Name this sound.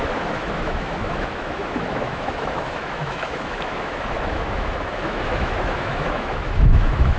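wind and water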